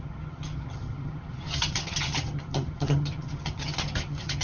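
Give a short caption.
Plastic packaging crinkling and rustling in irregular short crackles as gloved hands unwrap a sealed vault pack and handle a card in a hard plastic case, with a steady low hum underneath.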